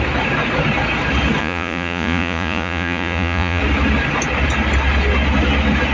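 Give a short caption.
Diesel engines of an excavator and a backhoe loader running steadily in a low drone.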